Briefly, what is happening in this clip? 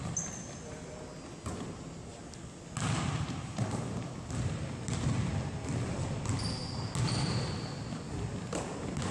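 Basketballs bouncing irregularly on a hardwood gym floor.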